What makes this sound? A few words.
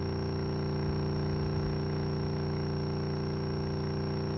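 speaker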